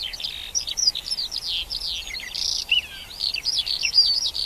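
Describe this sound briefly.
Dense chorus of many small birds singing at once: a constant overlap of quick, high chirps and short sweeping notes.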